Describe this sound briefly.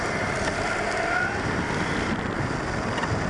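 Onboard sound of a 1/10-scale RC short course truck lapping a paved track: a constant rush of wind and tyre noise, with the electric motor's whine rising and falling again and again through the corners.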